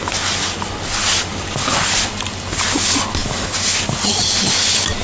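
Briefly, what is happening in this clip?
A rubber glove-type grooming brush stroked through a cat's fur, making repeated soft rustling strokes.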